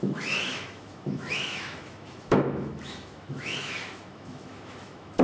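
Squeegee dragged back and forth across an ink-loaded screen-printing mesh, forcing opaque ink through the screen: a rasping, squeaky stroke about once a second, each rising in pitch. Two sharp knocks, the loudest sounds, come about two seconds in and near the end.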